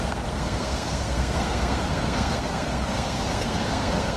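Steady rumbling wind noise on the microphone, with no clear separate events.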